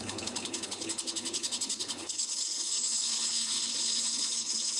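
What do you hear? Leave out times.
Wood lathe motor humming steadily while a hand-held turning chisel cuts a spinning bamboo tube, a rough shaving and scraping noise.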